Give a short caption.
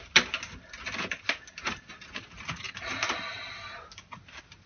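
Irregular scraping, clicking and light metallic rattling as old wall lining and a thin sheet of tin are prised and pulled off an old timber beam by hand and with a hand tool. The sounds come in short clusters with quieter gaps between them.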